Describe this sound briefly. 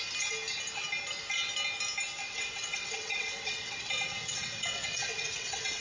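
Swiss cowbells worn by a herd of grazing cows, several bells of different pitches clanging irregularly and overlapping without pause.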